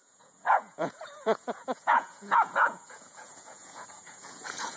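Small puppy yapping: a quick run of about eight short, high barks in the first three seconds, then only faint sounds.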